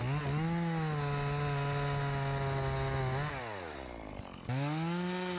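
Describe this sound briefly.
Stihl MS170 two-stroke chainsaw cutting dry tamarack (larch). Its engine pitch sags as the chain bites and climbs again as it frees up, several times over.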